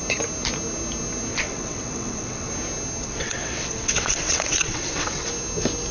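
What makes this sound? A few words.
handling noise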